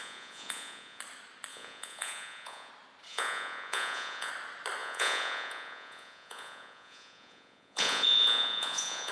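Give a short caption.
Celluloid-type table tennis ball clicking off the paddles and the table.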